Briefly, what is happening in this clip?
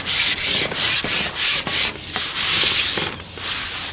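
Carbon fishing pole being shipped out hand over hand.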